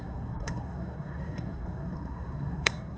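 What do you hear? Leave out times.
A metal-and-plastic safety glass scraper being handled and taken out of its plastic blister pack: scattered sharp clicks and snaps with some plastic crackling.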